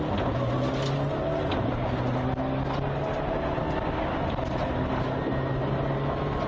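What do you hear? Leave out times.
Mitsubishi Lancer Evo 9 rally car's turbocharged four-cylinder engine at full throttle, heard from inside the cabin. Its note climbs and drops back several times as it goes up through the gears down a long straight.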